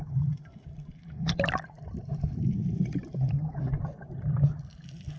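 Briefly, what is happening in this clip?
Underwater sound just below the sea surface: water gurgling and sloshing, with many sharp crackling clicks and a steady low drone, and stretches of hissy bubbling.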